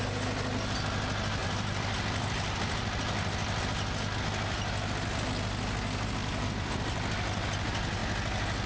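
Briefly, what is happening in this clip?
Tractor engine running steadily at a constant speed, a low even hum.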